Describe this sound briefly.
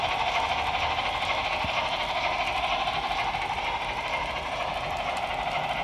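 HO-scale model freight train running on metal track: its wheels roll and rattle steadily.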